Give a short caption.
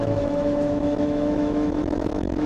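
BMW M235iR race car's turbocharged straight-six engine heard from inside the cockpit under hard acceleration. Its pitch climbs steadily and drops sharply at gear changes.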